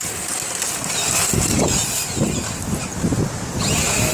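A child's battery-powered ride-on toy Jeep driving across a lawn, its motor and plastic wheels running, under heavy wind buffeting on the microphone.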